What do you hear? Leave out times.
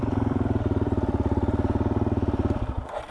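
Dirt bike engine running at low revs with an even pulse.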